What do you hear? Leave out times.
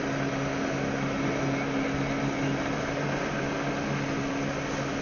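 A personal watercraft engine driving a flyboard's water jets.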